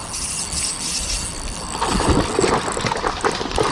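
Spinning fishing reel whirring as line is wound in. From about two seconds in, a hooked trout splashes and thrashes at the surface in a run of irregular splashes and knocks.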